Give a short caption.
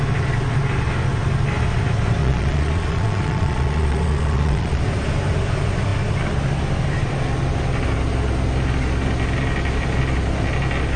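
Tata 3118 truck's six-cylinder diesel engine running steadily under way, heard from inside the cab.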